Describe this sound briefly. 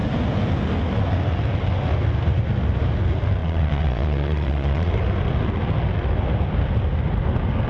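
F-16 Fighting Falcon jet engine at high power during a takeoff.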